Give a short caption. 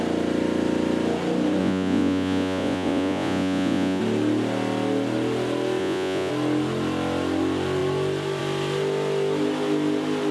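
383-cubic-inch LT1 small-block V8 running on an engine dyno through long-tube headers.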